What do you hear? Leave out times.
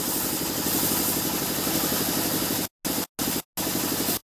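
Sawmill band saw running and ripping lengthwise through a mahogany slab: a steady machine noise, broken again and again by brief gaps where the sound cuts out completely.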